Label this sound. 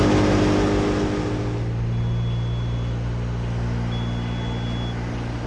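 spider lift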